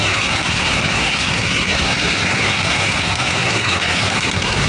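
A column of tracked armoured vehicles driving past at close range: the steady drone of their diesel engines, with a rapid fine clatter from the tracks on the road.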